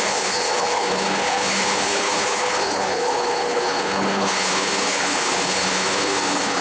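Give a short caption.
Hoover WindTunnel Whole House Rewind upright vacuum running steadily, its motor whining as it is pushed back and forth over carpet, picking up kitty litter.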